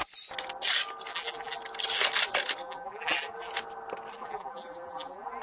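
Angle grinder running on steel box section: a steady motor whine that dips slightly in pitch now and then, with several sharp scraping bursts as the disc bites the metal. It cuts off suddenly near the end.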